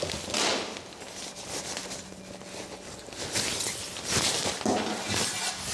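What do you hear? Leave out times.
Tension poles being fitted into an iKamper Skycamper 3.0 rooftop tent: irregular rustling of the tent fabric with knocks and clicks as the poles are handled and slotted in. A faint steady low hum runs under most of it.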